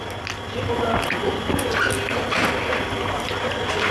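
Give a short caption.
Eating sounds: fingers pinching and mixing rice and spinach ghonto on a metal plate.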